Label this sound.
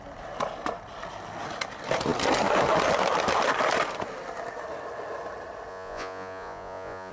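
skateboard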